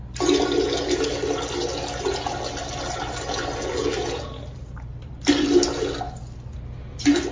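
A toilet flushing: water rushes loudly for about four seconds, then comes in three short bursts over the next few seconds.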